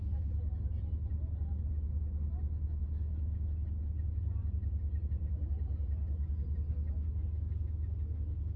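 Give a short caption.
Passenger ferry's engines running underway, a loud, steady low drone that holds unchanged.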